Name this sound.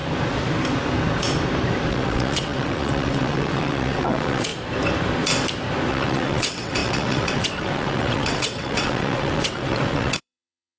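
lab apparatus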